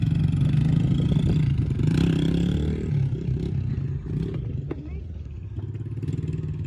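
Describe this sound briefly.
A Yamaha TT-R110 pit bike's small single-cylinder four-stroke engine running at low speed as it is ridden off.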